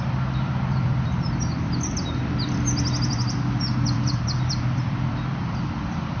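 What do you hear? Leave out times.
Several songbirds singing in the countryside, a mix of chirps and quick repeated trills over a steady outdoor hiss.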